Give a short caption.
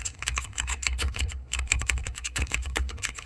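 Keyboard typing: rapid, irregular keystroke clicks over a low steady hum.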